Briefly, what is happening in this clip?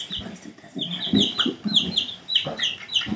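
A group of young chicks peeping over and over in short high peeps, several at once, over soft low knocks and shuffling.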